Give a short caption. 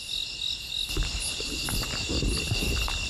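A chorus of night insects, crickets among them, chirping in steady pulsing trills.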